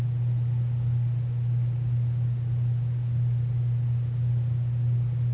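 A steady low-pitched hum, one unchanging tone and nothing else.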